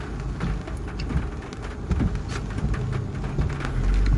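Heavy rain pelting a car, heard from inside the cabin: a dense patter of many sharp drop hits over a steady hiss. A low rumble runs underneath and gets louder near the end.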